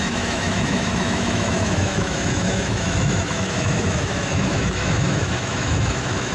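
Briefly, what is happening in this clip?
Handheld electric drum drain auger running steadily with many small clicks, its spinning cable working through a kitchen sink drain line clogged with grease.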